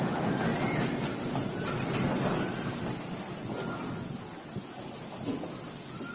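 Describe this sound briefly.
Heavy rain and strong wind of a whirlwind storm.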